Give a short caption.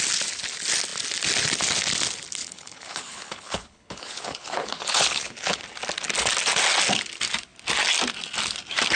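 Foil wrappers of Bowman Draft jumbo baseball card packs crinkling and tearing as the packs are ripped open by hand: an almost continuous rustle with a few brief lulls.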